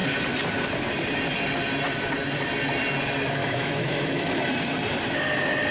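Empty CSX coal hopper cars rolling past: a steady rumble and clatter of steel wheels on the rails, with a thin high wheel squeal coming in about four and a half seconds in.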